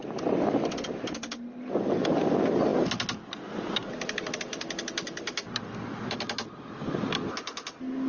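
Wooden poles being cut and fitted together by hand: bursts of very rapid rattling clicks alternating with short stretches of rasping noise.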